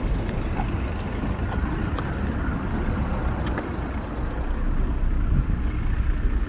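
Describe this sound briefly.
Road traffic on a busy city street.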